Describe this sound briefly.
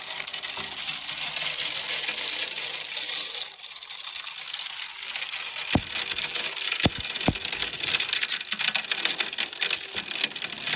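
Sleet and wet snow pattering against a window pane, a dense crackle of many small ticks.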